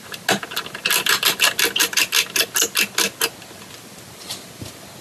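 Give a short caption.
Screws being undone with a small screwdriver on a cassette deck's front panel.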